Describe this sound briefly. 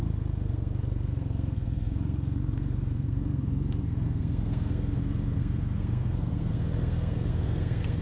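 Can-Am Ryker 900's three-cylinder engine running as the trike slows from road speed, its pitch falling and rising with the throttle, under a rush of wind that fades as it slows.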